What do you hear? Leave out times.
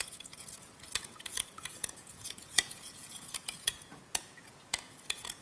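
A metal spoon clinking and scraping against a mixing bowl as a sauce of vinegar, rice vinegar and soy sauce is stirred.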